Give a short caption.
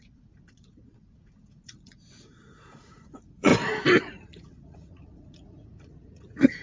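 Close-up eating sounds: quiet chewing and small spoon clicks over a low steady hum.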